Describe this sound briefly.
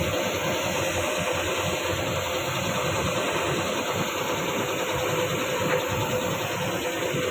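Air compressor motor running steadily to supply a paint spray gun, a constant mechanical drone with a rapid low flutter and a faint steady hum.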